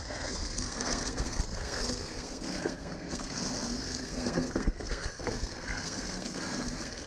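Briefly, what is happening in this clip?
Mountain bike riding down a wet, muddy dirt singletrack. An irregular clatter of knocks and rattles from the bike sits over a steady rushing noise.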